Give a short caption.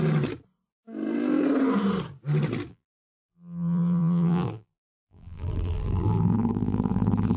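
A string of short growling roars.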